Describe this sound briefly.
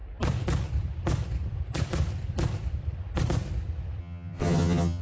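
Daytime aerial fireworks shells bursting overhead.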